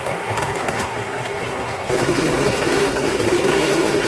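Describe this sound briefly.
Model trains running: the steady whir of small electric locomotive motors and the wheels rolling on the track.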